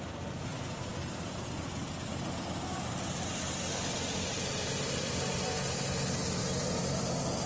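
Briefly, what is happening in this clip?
John Deere 5310 tractor's three-cylinder diesel running steadily under load, driving a tractor-mounted combine harvester as it cuts and threshes wheat.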